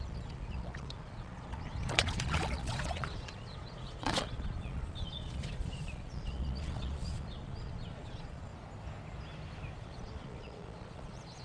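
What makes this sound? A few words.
fish splash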